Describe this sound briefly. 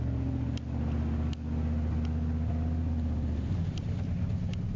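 1993 Chevrolet Silverado K1500's 305 cubic-inch V8 running as the truck drives slowly over a rough track, heard from inside the cab, with several sharp knocks and rattles from the cab.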